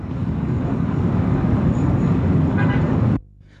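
Street traffic: cars running and passing, with a short car-horn toot about three seconds in. The sound cuts off suddenly at about three and a half seconds.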